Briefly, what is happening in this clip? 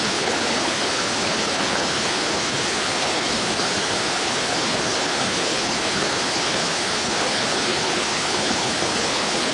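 Waterfall: a loud, steady rush of falling water that stays even throughout.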